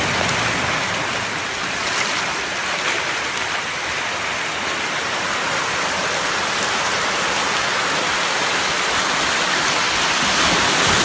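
Sea surf washing and breaking against a rocky, cobbled shore as a steady rush of noise, with a wave crashing louder near the end.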